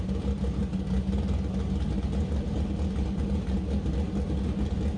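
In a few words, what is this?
car engine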